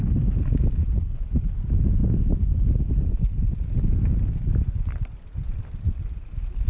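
Mountain bike riding down a loose gravel and stony trail, tyres crunching and the bike clattering over rocks, with heavy wind buffeting on the helmet-mounted microphone. It eases briefly about five and a half seconds in.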